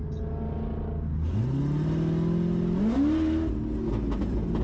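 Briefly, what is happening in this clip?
Straight-piped C6 Corvette V8 with long-tube headers, very loud: it cruises, drops off.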